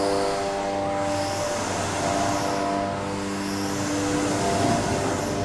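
The 900 kW hydraulic wave machine of a large wave flume running. Its hydraulic drive gives a steady hum of several tones together, over a rushing hiss that swells and fades about every two seconds.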